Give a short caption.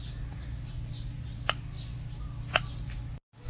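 A kitchen knife cutting cauliflower florets on a wooden cutting board: a few sharp clicks of the blade against the board, over a steady low hum.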